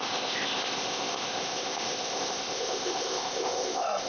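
Insects droning in one steady, unbroken, high-pitched tone.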